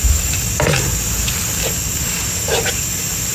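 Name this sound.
frying pan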